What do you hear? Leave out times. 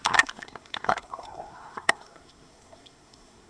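Muffled water sounds heard underwater: irregular gurgling and swishing, with scattered sharp clicks and knocks and several louder bursts of water movement as the diver handles a speared seabass and comes up to the surface.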